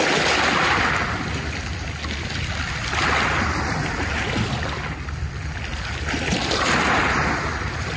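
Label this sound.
waves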